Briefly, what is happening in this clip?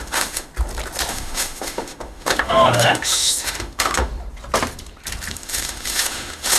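A cardboard trading-card hobby box is pulled open and a foil card pack is handled and torn open, making a run of sharp rustles, crinkles and tearing snaps.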